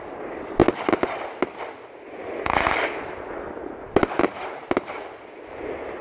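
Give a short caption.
Ghengis Fireworks category 4 firework cake firing shot after shot, each shot lifting with a hiss and bursting with sharp bangs, about a dozen in all.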